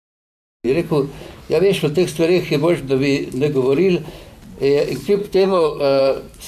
Občina Idrija, Slovenija - Kačje glave
A story about sacred stones
Čepovan, Slovenia, 19 January 2015